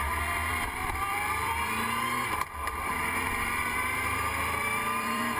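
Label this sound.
motorcycle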